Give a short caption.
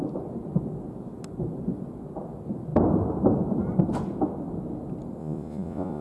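Fireworks salute booming: shell bursts merge into a continuous low rumble.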